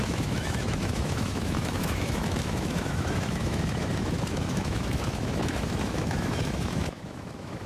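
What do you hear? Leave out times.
A herd of horses stampeding: the constant rumble of galloping hooves.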